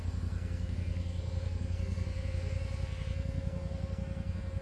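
Engine of a chain trencher running steadily at idle, a low rapid pulsing with a steady hum above it.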